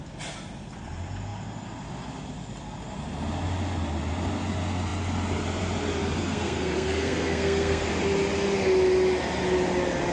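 A vehicle engine running steadily, getting louder about three and a half seconds in, with a whine that slowly drops in pitch near the end.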